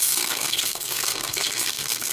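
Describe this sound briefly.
Foil wrapper of a Bowman Draft Super Jumbo baseball card pack crinkling continuously as hands pull it open, a dense run of fine crackles.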